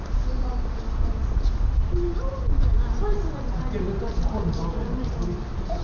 Vidovdanska cesta, Ljubljana, Slovenia - paved street
walk, people passing by, bikes, winds in tree crown, people talking, car traffic ...
Osrednjeslovenska, Zahodna Slovenija, Slovenija